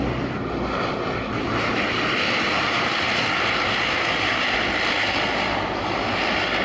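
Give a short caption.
ATR-42 twin-turboprop rolling along the runway, its engines and propellers growing louder as it draws near and passes. A low propeller drone with a pulsing hum comes first.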